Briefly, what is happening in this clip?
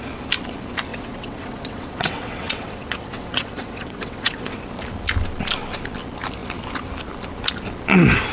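Close-miked chewing of a mouthful of jjolmyeon, chewy spicy noodles.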